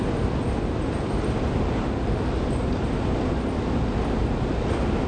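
A long subway escalator running during the ride down: a steady, loud low rumble with no breaks.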